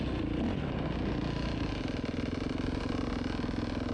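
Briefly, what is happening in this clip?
Dirt bike engine running while the bike is ridden along a trail, heard from the rider's own bike. Its pitch wavers up and down continuously as the throttle is worked.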